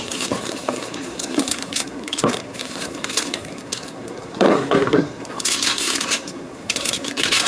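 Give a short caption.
Raw ground-beef meatloaf mix being pressed and shaped by hand in a foil-lined glass baking dish: aluminium foil crinkling, soft squishing of the meat and scattered light knocks of a spatula against the dish.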